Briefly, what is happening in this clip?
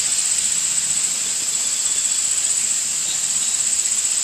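Steady, high-pitched insect chorus of many insects singing at once in an even shimmering drone.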